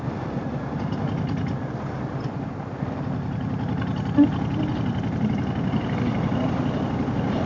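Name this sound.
motorcycle engine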